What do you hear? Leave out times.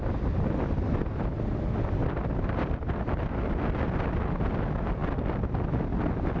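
Wind buffeting the camera's microphone on a moving Yamaha Tricity scooter: a loud, steady rushing, mixed with the scooter's road noise.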